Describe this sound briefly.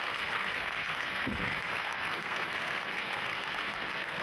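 Arena crowd applauding steadily as the winner of the fight is announced.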